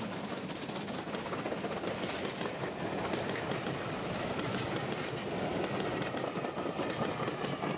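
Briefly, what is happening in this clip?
Rebuilt Bulleid Battle of Britain class Pacific steam locomotive no. 34059 working a train.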